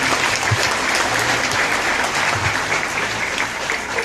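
Audience applauding: many hands clapping in a dense, steady patter that dies down near the end.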